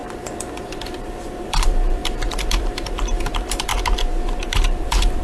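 Typing on a computer keyboard: a quick, irregular run of key clicks.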